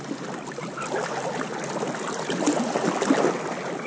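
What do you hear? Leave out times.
Sea water washing and trickling among shoreline rocks, an even wash of noise dotted with many small clicks and crackles.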